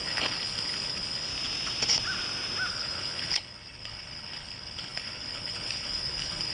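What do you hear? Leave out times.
A pony's hooves and a two-wheeled cart's wheels crunching along a gravel road, growing fainter as the cart moves away, over a steady high hiss.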